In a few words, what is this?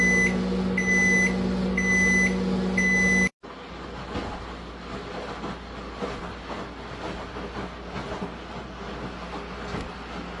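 microwave oven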